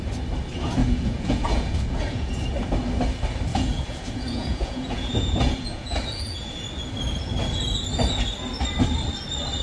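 Indian Railways sleeper-class passenger train rolling slowly, with a steady low rumble and scattered knocks from the wheels on rail joints. From about halfway a high, wavering squeal sets in and grows stronger near the end as the train brakes into a station.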